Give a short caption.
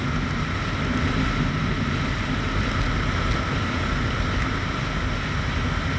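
Aprilia RSV 1000 R's 60° V-twin engine running steadily at cruising speed in fifth gear, mixed with a rush of wind noise.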